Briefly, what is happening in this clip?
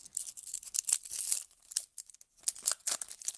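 A baseball card pack's wrapper being torn open and crinkled by hand.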